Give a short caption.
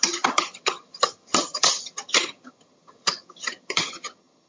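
A deck of oracle cards shuffled by hand.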